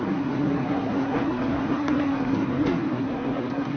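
A machine running with a steady hum, one constant low tone over a rushing noise, starting abruptly, with a few faint clicks on top.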